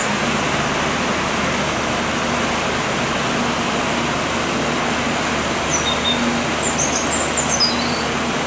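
River cruise ship's engines running with a steady low drone and wash noise as the ship passes. A bird chirps a few times near the end.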